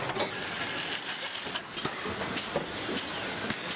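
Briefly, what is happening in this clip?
Automatic carton packing-line machinery running: steady mechanical noise with frequent clicks and knocks, and a few short drops in level.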